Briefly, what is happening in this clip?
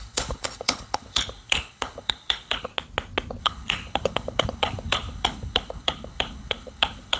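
Teeth of a comb flicked and strummed with the fingers right at a lapel microphone.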